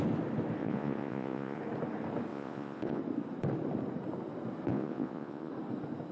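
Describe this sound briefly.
Aerial firework shells bursting, heard from about a kilometre away.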